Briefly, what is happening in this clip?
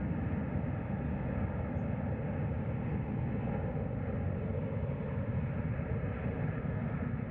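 Jet engines of an Airbus A330 airliner at takeoff power during the takeoff roll: a steady, loud rush of noise with several steady engine tones running through it.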